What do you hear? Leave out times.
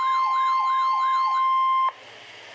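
Weather radio sounding a warning alert.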